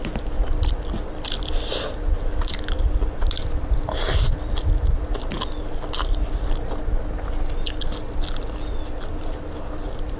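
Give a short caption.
A person chewing and biting mouthfuls of rice and vegetables eaten by hand, with many small crunches and clicks throughout.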